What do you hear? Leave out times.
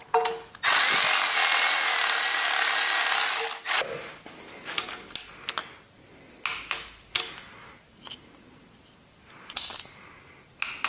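Cordless electric ratchet running down the bolts of a new water pump on a Porsche M96 engine block.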